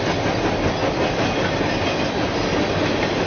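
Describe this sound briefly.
A long freight train of tank cars and boxcars rolling past. Its wheels click over the rail joints with a loud, steady rumble.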